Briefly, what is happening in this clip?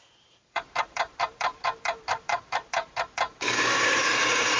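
Ratcheting band clamp being tightened around a glued segmented ring.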